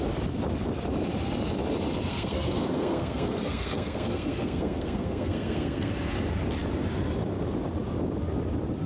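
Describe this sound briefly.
Street traffic in snow: an electric trolleybus passes close by, its traction motor giving a faint rising whine, over the steady hiss of tyres in slush and wind on the microphone.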